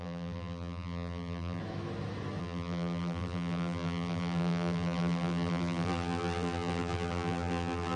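Church organ blower's electric motor and fan running loud, fed through a variable transformer as the voltage is turned up, so the hum and whirr grow steadily louder.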